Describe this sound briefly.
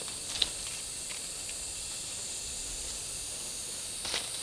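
Steady high-pitched outdoor hiss with about a dozen sharp snaps and clicks scattered through it.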